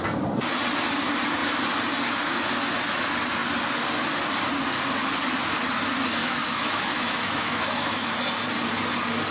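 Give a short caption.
Paris Metro MP73 rubber-tyred train running, heard from on board: a steady loud rumble and hiss with a constant low hum.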